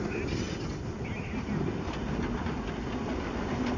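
German class 52 steam locomotive 52 8038 rolling past: a steady low rumble with wheels clicking over the rail joints. A short hiss comes about half a second in.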